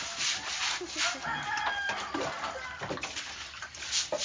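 A rooster crowing in the background, over the swish and splash of a stiff stick broom scrubbing a wet concrete pig-pen floor.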